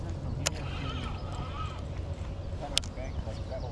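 Baitcasting reel clicking twice as a big swimbait is cast and the reel re-engaged, once early and once near the end. Under it is a steady low rumble of river current and wind.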